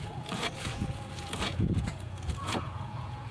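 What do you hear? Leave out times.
Cleaver chopping red chilies on a wooden cutting board.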